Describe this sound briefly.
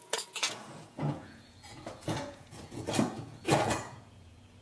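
Thin pressed sheet steel of a 1940s Buddy L toy dump truck clinking and rattling as its rusty body parts are handled and taken apart on a bench.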